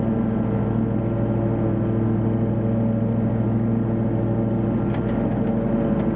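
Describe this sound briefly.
Wright Intensity 36 stand-on mower running steadily while mowing, its engine holding an even pitch, with a few faint ticks now and then.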